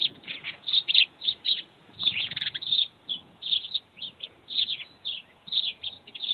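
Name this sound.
songbird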